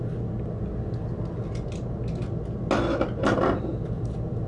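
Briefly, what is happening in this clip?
Plastic shrink wrap crinkling and tearing as it is pulled off a vinyl LP jacket.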